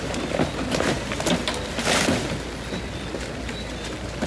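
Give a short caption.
Scattered snaps and rustles of leafy vines and stems being pulled and broken in a garden bed.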